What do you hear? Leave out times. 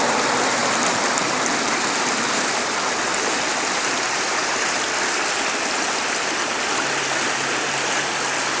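Small, shallow, fast-flowing river rushing over stones.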